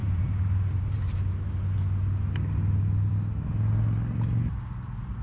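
Motor traffic on the roundabout: a low, steady engine hum that drops away sharply about four seconds in, with a few faint clicks over it.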